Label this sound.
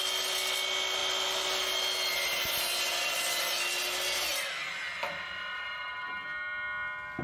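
miter saw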